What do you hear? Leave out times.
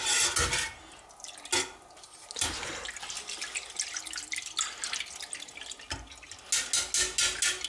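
Wire balloon whisk working through fresh cow's-milk curd in a stainless steel pot: wet sloshing of curd and whey, with the whisk wires clicking against the pot in irregular runs. The curd is being broken up into small pieces so that the whey separates out.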